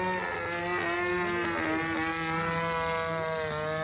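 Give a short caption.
DLE 20cc single-cylinder two-stroke gasoline engine of a radio-controlled model plane in flight overhead, running steadily with its pitch wavering up and down as the plane passes and the throttle changes.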